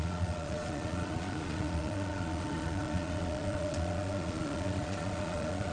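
RTP pipe extrusion line running: a steady machine hum with several constant whining tones over a low rumble.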